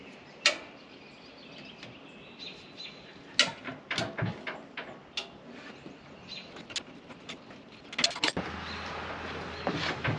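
Scattered sharp clicks and knocks of tools and parts being handled during hands-on repair work, with a tight cluster of knocks near the end. Faint bird chirps are heard in the background.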